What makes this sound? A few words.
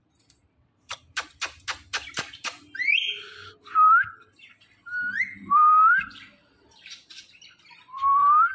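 parrot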